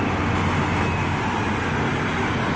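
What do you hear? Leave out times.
DB class 218 diesel-hydraulic locomotive moving at shunting speed close by.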